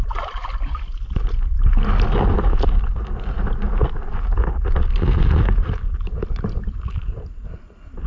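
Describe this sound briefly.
Splashing and dripping water as a gill net with fish in it is hauled out of the river over the side of a wooden boat, with knocks against the hull.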